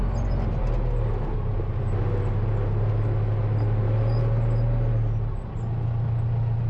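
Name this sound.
tractor engine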